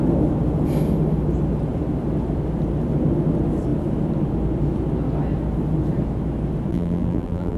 Muhlenberg College Hillel, West Chew Street, Allentown, PA, USA - Century Arch
You can hear sounds around the microphone, including the Muhlenberg toll bounce off the Century arch in a unique way. We also hear leaves scratching against the ground due to the wind.